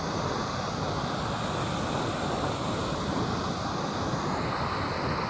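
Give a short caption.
Steady rush of turbulent water pouring through a dam or weir outflow and churning into white water.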